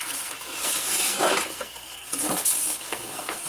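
Plain brown cardboard box being opened by hand, a carded action figure sliding out of it: a few short cardboard scrapes and rustles with light taps, the loudest about a second in.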